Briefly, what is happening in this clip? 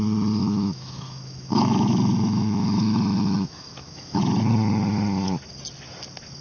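A small Chihuahua-type dog growling in four long growls.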